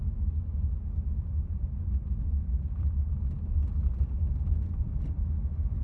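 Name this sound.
car engine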